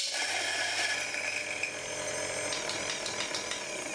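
Latina 600N electric burr coffee grinder running, grinding espresso beans fine at grind setting 1.5. A loud, steady motor whine.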